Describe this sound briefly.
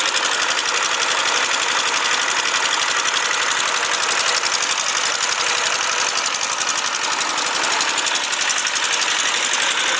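Small stationary engine running steadily.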